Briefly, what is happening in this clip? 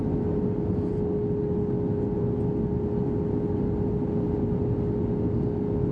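Airbus A320 cabin noise from a window seat by the wing, during the descent: the jet engines and the airflow past the fuselage make a steady rush with a constant humming tone. Nothing changes throughout.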